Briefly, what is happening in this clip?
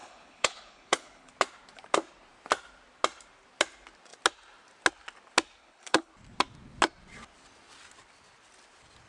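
A wooden mallet strikes again and again on the back of an axe driven into a board, splitting the wood.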